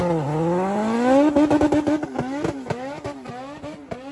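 A tuned car launching hard. The engine note drops, climbs steadily for about a second, then holds high and stutters about three times a second with sharp cracks, getting quieter near the end as the car pulls away.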